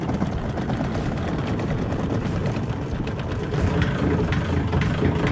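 Hand crank of a manual On the Fly jack plate being turned steadily, its screw mechanism raising a clamped outboard motor, with a continuous mechanical grinding.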